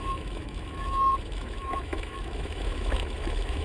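Mountain bike riding over a rough, rocky dirt trail: wind rumbling on the camera's microphone, the bike rattling and knocking over stones, and short high squeals that come and go, loudest just after a second in.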